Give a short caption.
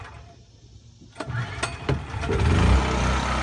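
DuroMax XP4850EH dual-fuel portable generator engine, running on propane, being pull-started on its recoil starter. Two bursts of pulling.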